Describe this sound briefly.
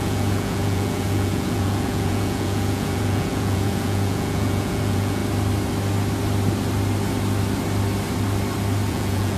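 Motorboat engine running at a steady cruising speed, a constant low drone, over the rushing noise of the hull and its wake on the water.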